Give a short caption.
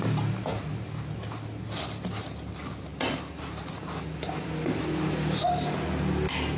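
A plastic rice paddle stirring and scraping damp rice flour in an enamel basin, with scattered light taps and clicks of the paddle against the bowl.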